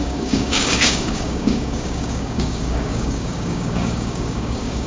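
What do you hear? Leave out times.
Marker pen writing on a whiteboard.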